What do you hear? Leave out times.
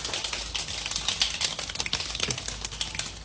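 Several penguins' feet pattering and clicking quickly and unevenly on a wet, hard floor, over a low hum.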